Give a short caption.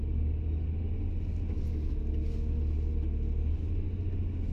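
Caterpillar 966H wheel loader's diesel engine heard from inside the cab, its pitch rising and falling several times as the throttle is worked while driving.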